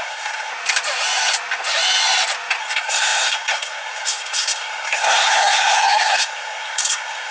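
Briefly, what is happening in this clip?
Cordless DeWalt drill boring out spot welds in the rusted sheet steel of a Chevy C10 cab seam. It runs in repeated short bursts, each a high whine of bit cutting metal, with the motor's pitch wavering in the first burst and pauses between runs.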